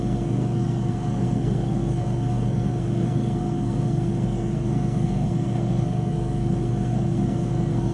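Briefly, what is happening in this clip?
A steady hum with a faint hiss, with no distinct events: background room tone.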